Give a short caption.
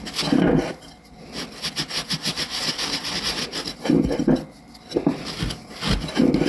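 Damp sponge scrubbing over a bisque-fired ceramic spoon rest, wiping off underglaze in repeated rubbing strokes. Short sharp knocks of the ceramic dish come now and then.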